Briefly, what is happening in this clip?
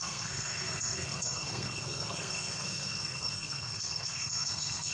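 Insects making a steady high drone.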